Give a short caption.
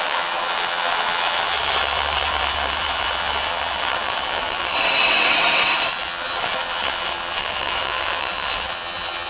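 Corded power tool's motor running continuously as it cuts into wooden window trim, its high whine dipping in pitch now and then and coming back up.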